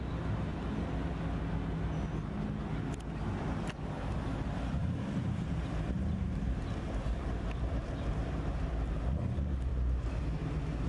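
Engines of classic cars and old pickup trucks driving slowly past, a steady low rumble, with wind noise on the microphone.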